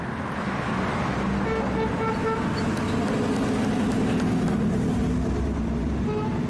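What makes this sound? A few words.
car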